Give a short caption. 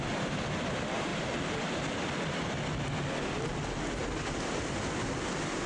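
Ocean surf surging and breaking through a narrow rocky channel between sea stacks, a steady rushing wash.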